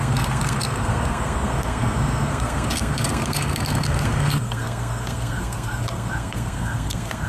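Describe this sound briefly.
A steady low machine hum in the background, with many light clicks and taps of a screwdriver and small metal parts as a string trimmer's carburetor is put back together.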